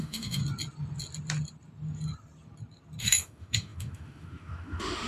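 Steel motorcycle cam chain clinking and rattling as it is handled and lifted. A scatter of light metallic clinks, the loudest cluster about two-thirds of the way through.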